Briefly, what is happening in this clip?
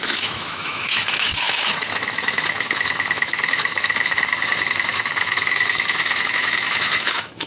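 Battery-powered toy train motors running with a steady whirring gear whine as the coupled trains move along plastic track.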